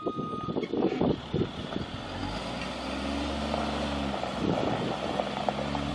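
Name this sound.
school bus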